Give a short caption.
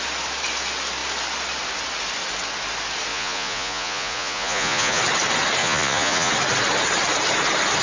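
Heavy rain and water splashing on a flooded road, an even hiss.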